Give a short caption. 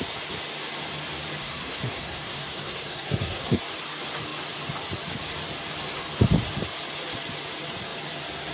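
Chicken and shredded ginger simmering and sizzling in a pan on an induction cooktop, over the steady hum of the hob's cooling fan. Occasional soft knocks and a few sharp clicks.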